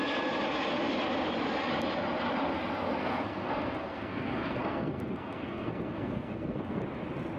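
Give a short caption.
Boeing 737-800's CFM56-7B turbofan engines at takeoff thrust as the jet climbs out past.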